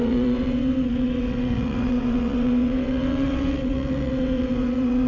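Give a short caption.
2024 Kawasaki ZX-6R's 636 cc inline-four engine pulling hard through the gears.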